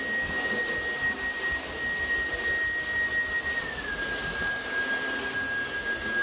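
Cordless stick vacuum running while it is pushed over a rug: a steady rush of air under a high motor whine, which drops slightly in pitch about two-thirds of the way through.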